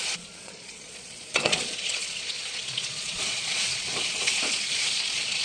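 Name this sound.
frying food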